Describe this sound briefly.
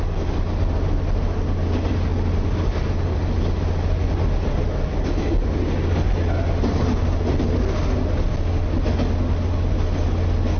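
Cabin noise of a KiHa 40/47-series diesel railcar under way: a steady low rumble of the underfloor diesel engine and running gear, with wheel-on-rail noise over it.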